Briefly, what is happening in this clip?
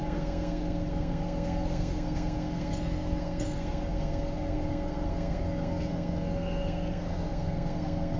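A Siemens C651 metro train standing stopped at a platform, its onboard equipment humming steadily with several steady tones over a low rumble.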